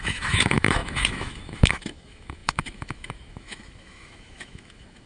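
Rustling and knocking right at the microphone of a wearable action camera, with one sharp knock about one and a half seconds in, then fainter scattered clicks.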